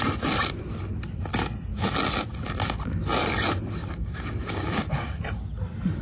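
Hand pruning saw cutting through a small palm trunk, rasping strokes in uneven bursts: three strong strokes in the first four seconds, then lighter, shorter ones.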